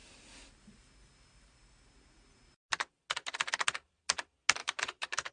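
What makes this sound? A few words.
clicks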